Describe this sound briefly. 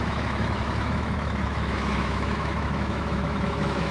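Freightliner water truck's diesel engine idling steadily.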